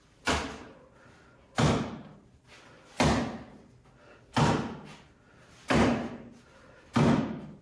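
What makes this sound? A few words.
punch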